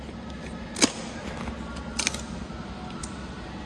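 A few sharp clicks and snaps from a snap-off utility knife being handled and worked against the plastic packing strap and tape on a cardboard TV box. The loudest click comes about a second in, and another pair a little after two seconds.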